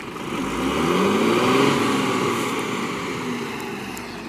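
Loaded Tata truck's diesel engine revving up under load and then easing off, its pitch and loudness rising and then falling over about three seconds as it pulls up a dirt slope.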